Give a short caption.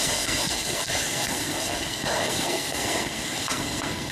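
Wooden spoon stirring milk into a hot shortening-and-flour roux in a saucepan for country gravy: a faint, steady sizzle with scattered light knocks of the spoon against the pan.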